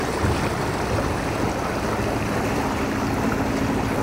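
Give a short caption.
River water washing and lapping as a motor boat passes.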